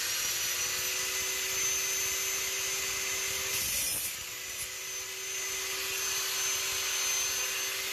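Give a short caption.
Electric angle grinder switched on, spinning up at once to a steady high whine and cutting into metal TV-antenna rods.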